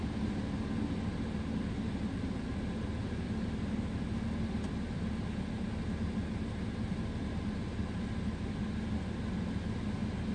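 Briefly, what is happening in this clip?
Automatic car wash working over a dually pickup, heard from inside the cab: a steady low rumble of the wash machinery and the truck's idling engine.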